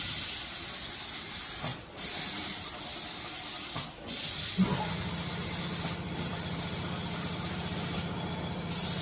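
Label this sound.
spray gun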